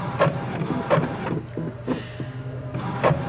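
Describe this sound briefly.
Epson L3119 ink-tank inkjet printer running a colour copy.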